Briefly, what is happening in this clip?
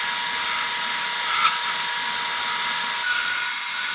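Wood lathe spinning a segmented baltic birch plywood bowl while a turning tool cuts the inside wall: a steady hissing scrape of the tool on the wood.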